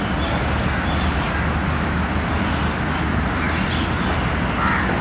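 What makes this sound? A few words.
crow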